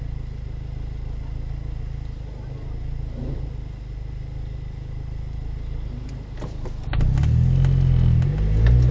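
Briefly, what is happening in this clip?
Car engine idling, heard from inside the cabin.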